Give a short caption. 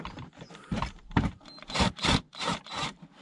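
Hyundai i10's engine running steadily, heard from beneath the car by the automatic gearbox just refilled with fluid.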